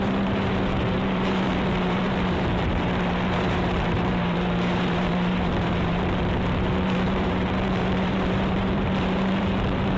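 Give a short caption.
Ultralight trike's engine and propeller running steadily, very loud and close on the microphone, with one unchanging pitch throughout.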